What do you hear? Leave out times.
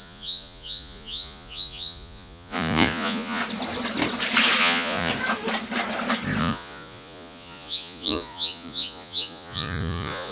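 Small birds chirping in repeated quick runs of short, high, falling notes.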